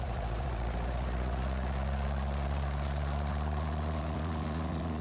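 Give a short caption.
Cessna 172's piston engine and propeller running steadily.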